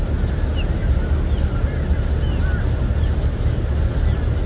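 Steady low rumble from the cruise ship Serenade of the Seas' engines as it sails past, with many short bird chirps scattered over it.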